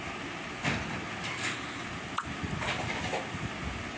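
Paneer cubes being tipped into a steel pot of warm water: a few soft knocks, and one sharp metallic clink with a brief ring about halfway through, like a bowl striking the pot's rim, over a steady low hum.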